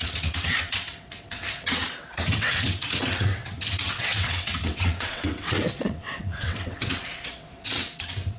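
A Shiba Inu's claws clicking and pattering rapidly on a wooden floor as the dog scrambles and turns about excitedly, with soft thumps of its paws.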